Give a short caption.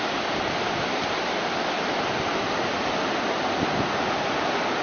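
Steady rushing wash of surf breaking on a flat sandy beach of the Bay of Bengal.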